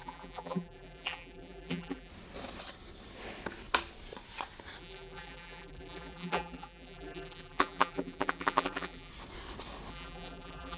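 Hard plastic toy food pieces handled and set down on a plastic tray: scattered clicks, taps and scraping, with a quick run of clicks a little past the middle.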